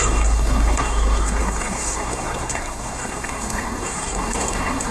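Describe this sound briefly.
Thick curry gravy of taro, potatoes and prawns bubbling at a simmer in a kadai, a steady burble with a few light sharp clicks scattered through it.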